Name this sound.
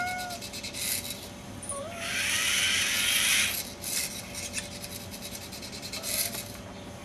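robot motor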